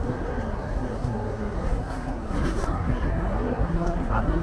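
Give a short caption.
Busy outdoor street ambience: a crowd's chatter blended with road traffic.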